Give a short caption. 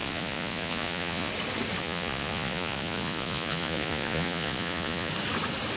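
Shallow stream running over rocks: a steady rush of water.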